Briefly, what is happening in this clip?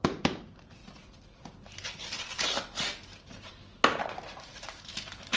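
Cigarette packs being unwrapped and opened by hand, their cellophane and paper crinkling and tearing in short rustles.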